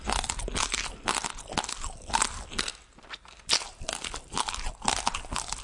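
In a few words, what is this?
chewing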